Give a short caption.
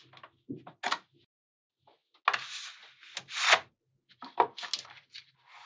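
Small magnetic balls and stiff board panels handled by hand: short scraping rubs as a board piece slides into place, and several sharp clicks and snaps of magnet balls meeting.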